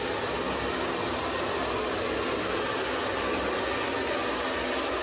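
Handheld electric hair dryer running, a steady blowing of air and motor noise.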